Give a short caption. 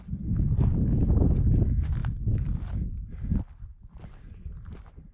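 Footsteps on loose rock and scree at a steady walking pace.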